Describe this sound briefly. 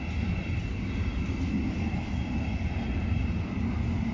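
Intermodal freight wagons loaded with road semi-trailers rolling past on the track, with a steady heavy rumble and wheel squeal coming and going in high thin tones.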